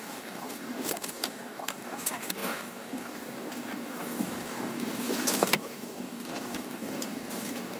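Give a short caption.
Wet fishing net being hauled by hand into a small boat: water splashing and dripping.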